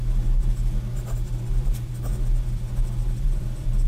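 An Aurora Optima fountain pen with a 14-karat gold nib writing on paper, the nib scratching faintly in short strokes. A steady low hum runs underneath.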